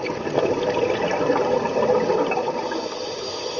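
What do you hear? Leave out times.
Scuba diver's regulator breathing, heard underwater.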